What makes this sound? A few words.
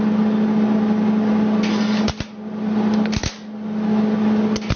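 machine hum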